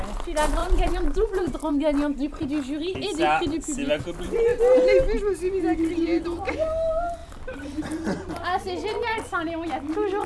Saint-Léon-sur-Vézère, France - Les oeufs de St Leon
zoom h4 + couple ORTF superlux
16 April 2017